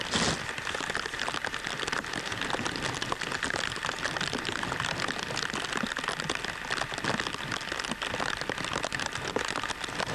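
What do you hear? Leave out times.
Steady rain falling, a dense patter of drops.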